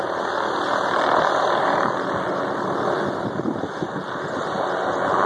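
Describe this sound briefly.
A vehicle engine idling steadily under a rushing noise that swells and fades several times.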